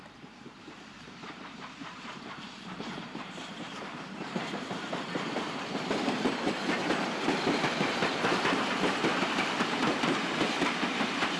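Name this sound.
steam train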